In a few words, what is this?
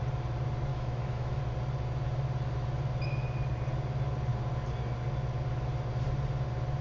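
hum, badminton racket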